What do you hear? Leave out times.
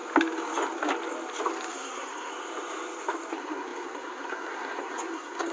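JCB 3DX backhoe loader's diesel engine running steadily as the rear bucket digs a trench in stony soil, with several sharp knocks and clatters of the bucket against earth and stones.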